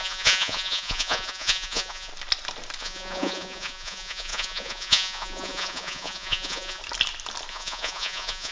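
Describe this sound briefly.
An egg frying in hot olive oil in a cast iron skillet: a steady sizzle and crackle with many small sharp pops.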